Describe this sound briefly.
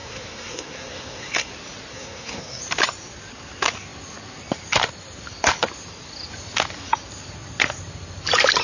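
A knife knocks and scrapes on a wooden chopping board as small sea fish are cleaned, in sharp separate strikes.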